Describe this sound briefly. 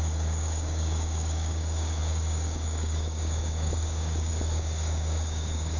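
Steady loud low hum of an Airbus A350-900 pushback in progress.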